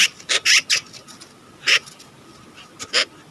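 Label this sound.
magpie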